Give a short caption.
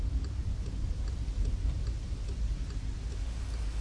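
A steady low rumble from a stopped car.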